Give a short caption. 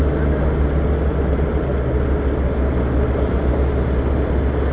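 Vespa scooter's single-cylinder engine idling with a steady low hum while stopped.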